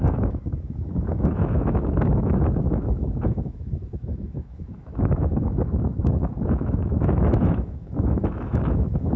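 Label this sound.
horse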